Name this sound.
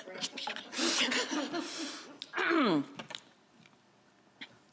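laughter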